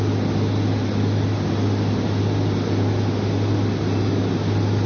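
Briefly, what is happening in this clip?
Wirtgen W 150 CF cold milling machine working: a loud, steady diesel engine drone with a low hum under the grinding of the milling drum cutting asphalt.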